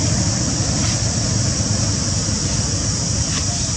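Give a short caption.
Steady outdoor background noise: a low rumble under a steady high hiss.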